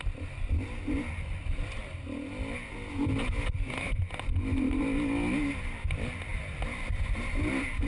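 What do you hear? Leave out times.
Honda enduro motorcycle engine revving up and down continually as it is ridden hard along a rough forest trail, heard from a helmet-mounted camera.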